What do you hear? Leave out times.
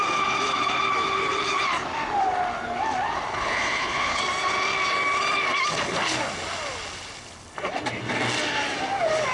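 High-pitched whine of a radio-control racing catamaran's Castle 2028 brushless electric motor at speed.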